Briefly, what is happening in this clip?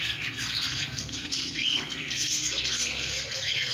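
A flock of budgerigars chattering and warbling together without pause, a dense mass of overlapping high chirps and squawks.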